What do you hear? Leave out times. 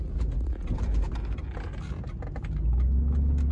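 Pickup truck engine and road noise inside the cab while driving, with light rattling clicks.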